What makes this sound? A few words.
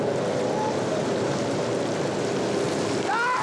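fish splashing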